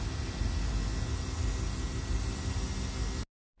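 Steady hiss of wind and road noise inside a moving vehicle, with a low engine drone underneath; it cuts off abruptly about three and a half seconds in.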